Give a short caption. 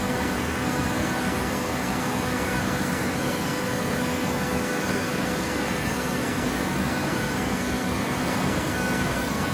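Horizontal hydraulic baler running, a steady machine hum with several steady tones from its power unit.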